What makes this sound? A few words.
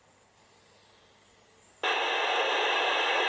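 CB radio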